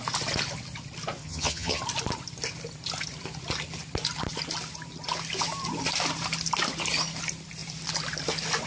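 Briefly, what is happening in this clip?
Large frogs thrashing in shallow muddy pond water: irregular splashes, slaps and drips.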